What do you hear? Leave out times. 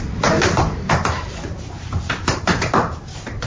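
Irregular sharp taps and knocks of hands on a granite countertop's backsplash strip, as they press and tap along it.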